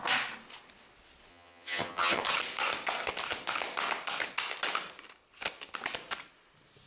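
Tarot deck shuffled by hand in an overhand shuffle: a short brush of cards, then a long run of quick card-edge clicks and flutters, and a few more near the end.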